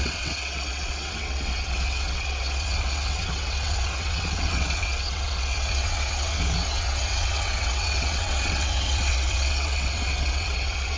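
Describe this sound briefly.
Rupes random-orbital polisher with a cutting pad running steadily, buffing compound into the paint: a steady machine hum with a whine over it.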